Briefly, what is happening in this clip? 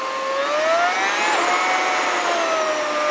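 A car driving, heard from inside.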